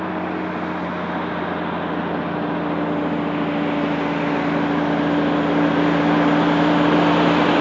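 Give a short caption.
Diesel tanker semi-trailer truck approaching on the highway and passing close by.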